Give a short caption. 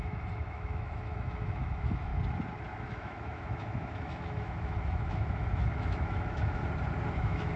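Claas Axion 850 tractor's six-cylinder diesel engine working steadily under load as it pulls a chisel plough through stubble.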